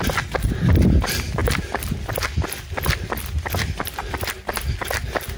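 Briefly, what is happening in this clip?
Running footsteps on an asphalt road, a quick, steady rhythm of footfalls, over a low rumble of wind and handling noise on the camera's microphone.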